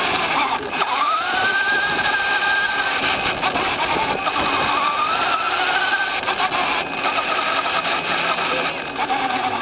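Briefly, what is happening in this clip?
Radio-controlled off-road car's motor and drivetrain whining, the pitch rising and falling again and again as it speeds up and slows down, over a steady rushing noise.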